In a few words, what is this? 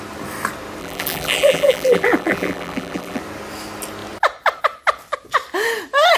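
laughter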